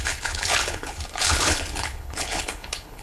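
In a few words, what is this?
foil wrapper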